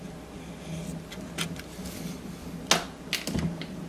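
Small clicks and taps of a plastic model kit and paintbrush being handled on a table: a sharp click about three seconds in, followed by a few lighter taps, over a faint steady hum.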